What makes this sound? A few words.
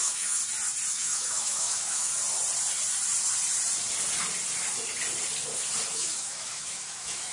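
shower sprayer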